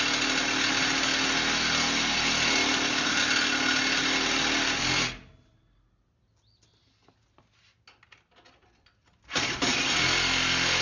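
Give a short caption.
Cordless reciprocating saw cutting through a galvanized steel square-tube trailer tongue.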